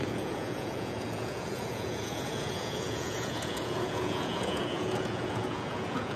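Model train running along its track, a steady rolling noise of wheels on rails.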